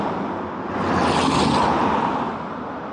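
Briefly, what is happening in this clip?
Street traffic.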